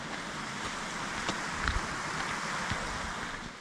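A steady rushing noise, with a few faint crunches of footsteps on a gravel track and a low bump about halfway through.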